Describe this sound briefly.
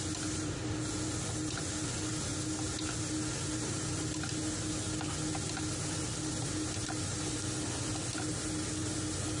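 Scattered light clicks and ticks from a Mitsubishi 4D56 diesel engine being turned over slowly by hand at the crankshaft, over a steady mechanical hum.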